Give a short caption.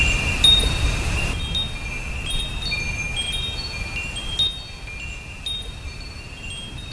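Wind chimes ringing.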